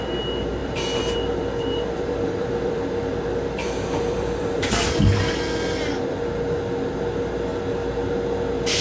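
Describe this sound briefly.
Metro-North M7 railcar toilet flushing: rushes of hissing water and air.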